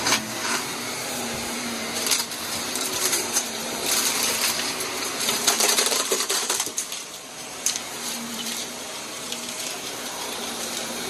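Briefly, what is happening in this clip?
Blue bagless upright vacuum cleaner running on carpet, its motor humming steadily.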